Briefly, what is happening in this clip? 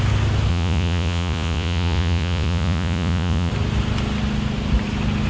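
Steady outdoor city noise: a constant traffic rumble with wind on the phone's microphone.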